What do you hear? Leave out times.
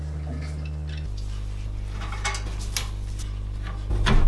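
Scraping and clicking of an Intel stock CPU cooler being handled and pressed down onto a motherboard inside a steel PC case.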